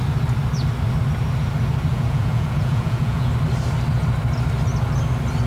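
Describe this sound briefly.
Steady low drone of the diesel engines of a towboat pushing a convoy of river barges, with faint bird chirps over it.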